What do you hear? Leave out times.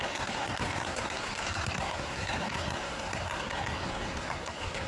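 HO scale model train running on KATO Unitrack, its wheels clicking rapidly over the rail joints above a steady running rush.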